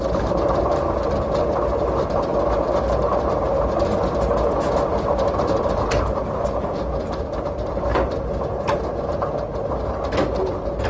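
Lottery ball machines running: numbered balls tumbling and clattering inside a spinning clear drum over a steady whirr, with scattered sharper clacks, the loudest about seven and a half seconds in.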